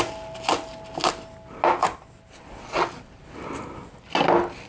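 Kitchen knife rough-chopping curly kale on a cutting board: uneven sharp knocks of the blade against the board, about eight in all. A faint steady ringing tone fades out over the first half.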